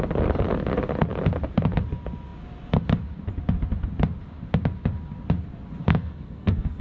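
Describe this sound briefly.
Aerial fireworks shells bursting over and over, a rapid irregular string of sharp bangs and crackles over a continuous low rumble.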